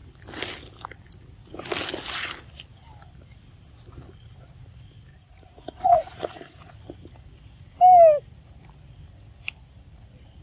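Two short, falling squealing calls from a young macaque, about five and a half and eight seconds in; the second is the loudest. Before them come two brief rustling bursts, about a half and two seconds in.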